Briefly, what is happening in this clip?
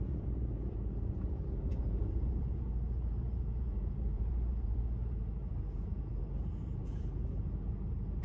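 Mercedes-Benz Actros truck heard from inside its cab, with a steady low engine rumble as it rolls slowly in traffic.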